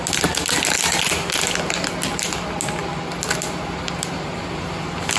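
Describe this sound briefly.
Plastic ice-pop wrapper crinkling and tearing as hands peel its sealed seam open.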